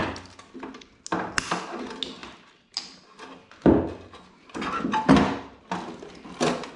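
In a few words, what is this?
drill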